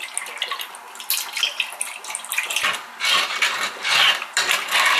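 Milk pouring from a carton into a saucepan, faint at first. From about one and a half seconds in, a kitchen utensil knocks and scrapes against the non-stick pan again and again as cooked pumpkin and milk are mashed and stirred.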